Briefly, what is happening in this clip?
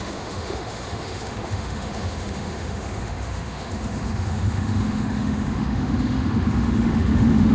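Traxxas TRX6 6x6 RC truck driving over gravel, a steady mechanical running sound from its electric drivetrain.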